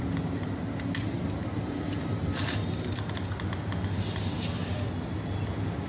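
Small metallic clicks and scrapes of a screwdriver turning screws into a car power window regulator's motor mount, with a few sharp clicks about a second and three seconds in, over a steady low hum.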